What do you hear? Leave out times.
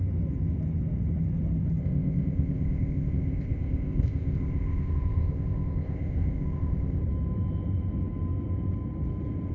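Airliner's jet engines at takeoff power, heard from inside the cabin: a loud, deep rumble with a steady high whine, as the plane rolls down the runway and lifts off.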